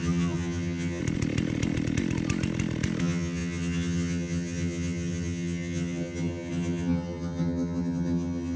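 Holzfforma G660 two-stroke chainsaw, a Stihl 660 clone, running steadily at full throttle on a chainsaw mill while ripping a walnut log into slabs.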